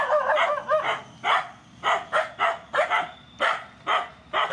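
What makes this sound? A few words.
animal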